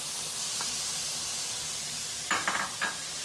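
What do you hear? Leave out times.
Leek, celery and mushroom stems sizzling steadily in a non-stick frying pan as soaked red lentils are scraped in and stirred with a wooden spoon.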